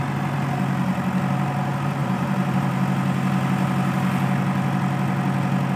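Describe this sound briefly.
Diesel engines of a JCB backhoe loader and a Sonalika tractor running, a steady low hum while the backhoe digs and loads soil into the tractor's trolley.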